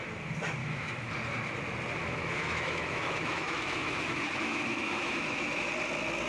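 Intercity coach bus pulling slowly past and away, its diesel engine running steadily, with a sharp click about half a second in.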